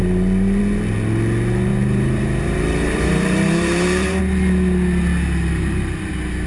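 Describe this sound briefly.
Lamborghini Gallardo LP 570-4 Superleggera's 5.2-litre V10 exhaust, heard close at the tailpipe, pulling hard with the revs climbing and dropping back several times. There are short sharp bursts of noise as the revs fall.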